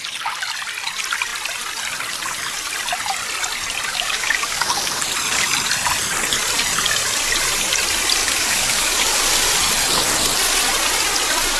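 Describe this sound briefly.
Small stream cascading over rocks, a steady rush of water that slowly grows louder.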